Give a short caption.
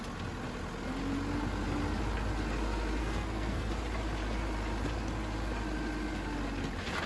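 Backhoe loader's diesel engine running as the machine drives over crushed stone, the engine note rising and dropping a few times.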